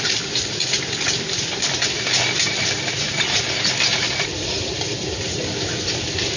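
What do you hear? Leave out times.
Eggs frying in a hot pan.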